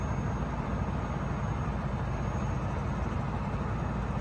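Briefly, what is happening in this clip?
Heavy wrecker's diesel engine running steadily at a constant pitch and level while it drives the winches pulling a stuck truck.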